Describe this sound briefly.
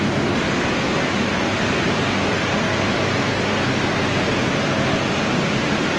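Blue air-mover blowers of a heat-drying setup running steadily, pushing air through flexible ducting into flood-wet cabinetry as a loud, even rush of air.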